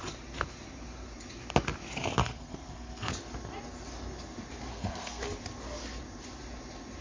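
Handling noises from working a piece of baseboard trim into place to mark it: a few short light knocks, the loudest about one and a half seconds in, and faint scraping in between.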